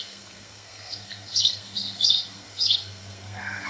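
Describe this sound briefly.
Outdoor birdsong: many small birds chirping in quick, short notes throughout.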